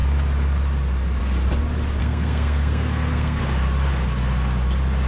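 Diesel 4x4 engine running steadily at low revs while the vehicle crawls along a dirt track, with tyre and wind noise over it.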